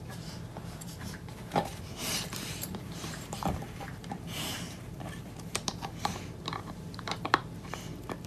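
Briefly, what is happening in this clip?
Rottweiler puppy gnawing on a red deer antler: irregular scraping and crunching of teeth on the hard antler, with sharp clicks now and then.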